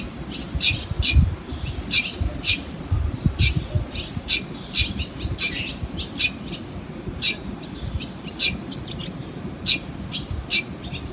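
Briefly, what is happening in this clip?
Barn swallow fledgling calling.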